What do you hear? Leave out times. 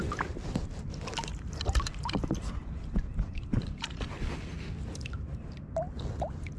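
Hooked brown trout splashing in stream water.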